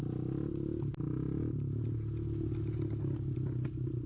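Kawasaki KLX110 pit bike's small four-stroke single-cylinder engine running under throttle, its pitch rising and falling, with the bike's clattering and rattling and a sharp knock about a second in.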